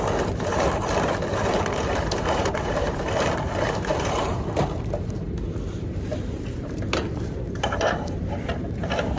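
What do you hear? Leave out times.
Customs cable being pulled by hand through the metal rings and eyelets along a curtainsider trailer's tarpaulin: an irregular run of small clicks, rattles and scrapes of cable on metal, with rustling of the tarp.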